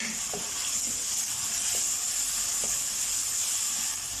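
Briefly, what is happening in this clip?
Raw chicken cubes sizzling steadily in hot oil and garlic-ginger paste in a non-stick wok, stirred with a wooden spatula.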